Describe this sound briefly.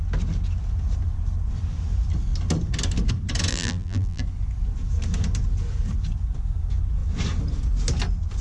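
Nissan S13 plastic dashboard being worked loose and lifted out of the car: scattered knocks, clunks and scrapes of the dash against the frame and cage, over a steady low rumble.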